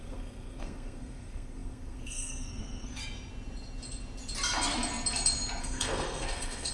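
Concert wind band in a soft passage. High, bell-like percussion notes enter about two seconds in, then a louder, denser wash of ringing high notes starts a little past the middle.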